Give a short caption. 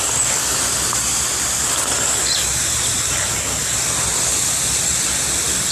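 Outdoor ambience.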